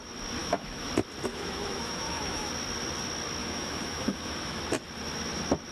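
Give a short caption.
A steady mechanical hum with a thin high whine, broken by a dozen or so irregular sharp clicks and knocks.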